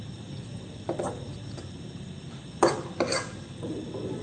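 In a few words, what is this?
cutlery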